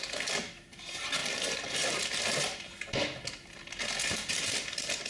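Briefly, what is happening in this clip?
Plastic packaging crinkling as a zip-lock bag of cables and a metallic anti-static shielding bag are handled and unwrapped, in irregular rustles with a few sharp clicks.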